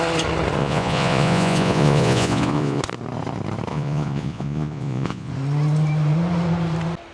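Ford Escort rally car's engine revving hard on a gravel stage, its pitch climbing and stepping down through gear changes as it approaches and passes, then climbing again near the end.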